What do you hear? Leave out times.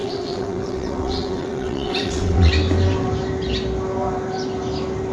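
Small birds chirping, short high calls scattered throughout, over a steady hum.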